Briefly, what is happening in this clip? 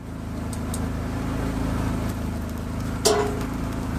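Steady low mechanical hum.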